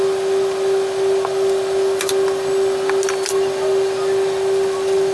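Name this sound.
wood boards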